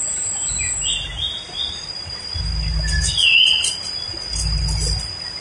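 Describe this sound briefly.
A bird chirping a few short notes.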